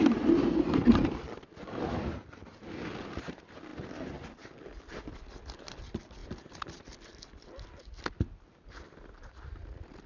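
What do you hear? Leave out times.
Rubber-gloved hands handling frozen fish and gillnet on a wooden table on the ice: crinkling, crunching handling noise with scattered knocks.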